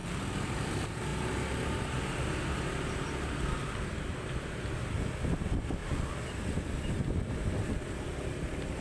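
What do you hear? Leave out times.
Motorcycle ride heard from the rider's own bike: a steady low rumble of engine and wind on the microphone, with other scooters running close by.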